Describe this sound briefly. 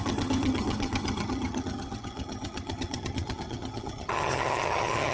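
Eicher 242 tractor's diesel engine idling with a steady, rapid chugging, running again after a hard start.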